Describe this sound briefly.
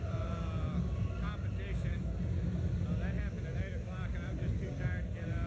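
Loud outdoor street din: a heavy, steady low rumble with voices coming and going over it.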